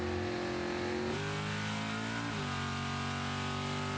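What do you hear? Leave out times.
Drag racing car's engine held at steady revs on the starting line.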